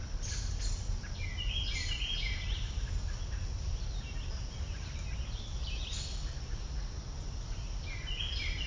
palmyra Cove July 5 2021 2
Recorded with a phone in Palmyra Cove Nature Preserve, Palmyra, NJ, USA, in July 2021. Edited with Adobe Audition.
ambiance, nature, jersey, forest, birds, USA, field-recording, new